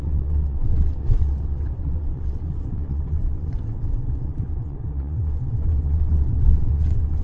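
Steady low rumble of road and engine noise inside a moving car.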